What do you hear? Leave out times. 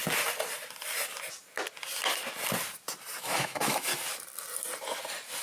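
Packaging being unwrapped by hand: irregular bursts of crinkling and tearing plastic and paper, broken by several sharp clicks and knocks.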